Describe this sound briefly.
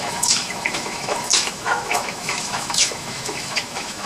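Close-up wet mouth sounds of someone eating ramen noodles: a string of short slurps and wet chewing smacks.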